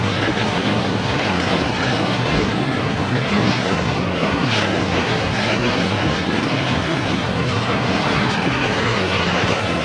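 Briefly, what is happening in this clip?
A loaded freight train of double-deck car-carrier wagons rolling past, its wheels clattering steadily on the rails.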